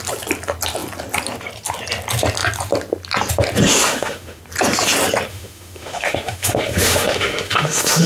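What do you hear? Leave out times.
Pit bull chewing raw beef close to the microphone: irregular chomps and mouth smacks.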